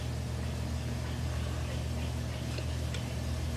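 Room tone with a steady low hum, and a couple of faint small clicks about two and a half seconds in.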